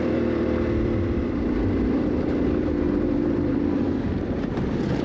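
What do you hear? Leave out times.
Yamaha Ténéré 700 World Raid's 689 cc parallel-twin engine running steadily under throttle, pulling the bike up a steep gravel climb.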